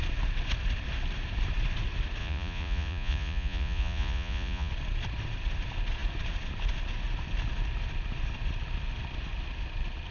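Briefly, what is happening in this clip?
Yamaha SR400's air-cooled single-cylinder engine running steadily while the motorcycle is ridden, under a heavy low rumble of wind on the microphone.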